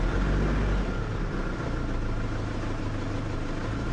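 Nissan Navara diesel engine idling steadily at about 1000 rpm, heard from inside the cab. This is its first run after an EGR valve replacement and ECU reset, and the owner thinks it may be idling a little rough.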